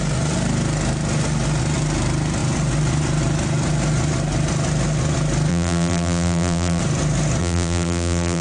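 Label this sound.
boat engine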